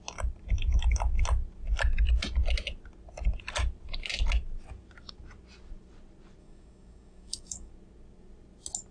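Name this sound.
computer keyboard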